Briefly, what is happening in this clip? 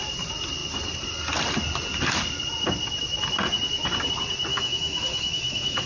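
An insect's steady, high, pulsing trill.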